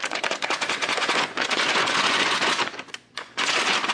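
Paper pouch of cookie mix crinkling and crackling as it is handled and opened over a bowl, a dense run of sharp crackles that eases off briefly a little after three seconds in.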